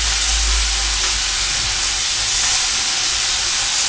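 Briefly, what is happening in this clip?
Pieces of leftover steak frying in a pan: a faint, steady sizzle.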